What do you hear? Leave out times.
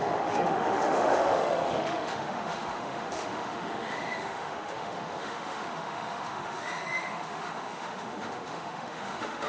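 Loaded freight cars rolling past at a crawl as the train slows to a stop.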